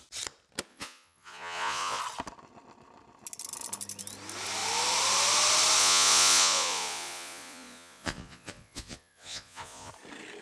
Sound effects > Other
Vacuum cleaner ASMR
Edited recordings of my Philips PowerPro 7000 series Bagless Vacuum Cleaner into one ckicly ckalk vrumm sound ear candy words thing. Recorded with a Tascam FR-AV2 and a Sennheiser MKE600 shotgun microphone. 2025 07 26 edited the 28th. France. Using audacity.
Sennheiser, designed, MKE600, Experimental, vacuum, ear-candy, FR-AV2, ASMR, tascam, vacuum-cleaner, cleaner